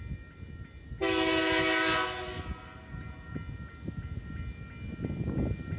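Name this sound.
train horn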